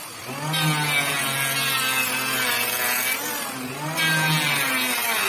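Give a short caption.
Electric hand planer running and cutting along a wooden plank, its motor pitch sagging and recovering as the blades bite over repeated passes.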